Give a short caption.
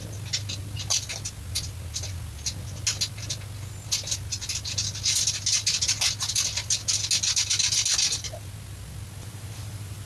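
Hand tools working on the mini bike's engine mount bolts.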